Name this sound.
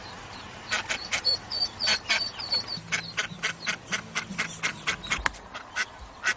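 duck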